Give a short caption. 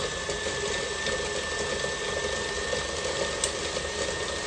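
Stand mixer running with a steady motor whine as its beater creams a stick of butter in a stainless steel bowl.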